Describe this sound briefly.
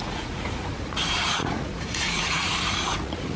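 Slicker brush drawn through a cat's thick fur.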